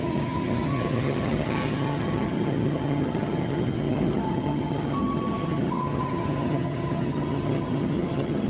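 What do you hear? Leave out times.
KAI diesel-electric locomotive running steadily as it hauls a passenger train slowly around a curve into the station, its engine a continuous low drone.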